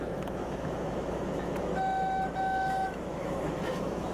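MBTA Red Line subway train rumbling steadily as it moves slowly, with two short horn toots of the same pitch about two seconds in, back to back and about a second long together.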